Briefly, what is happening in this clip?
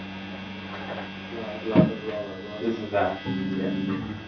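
Steady electrical hum from the rehearsal amplifiers.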